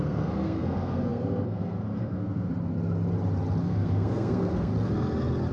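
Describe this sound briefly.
Several winged sprint cars' V8 engines racing around the oval, loud and continuous, overlapping one another. Their pitch keeps rising and falling as the cars accelerate and back off through the laps.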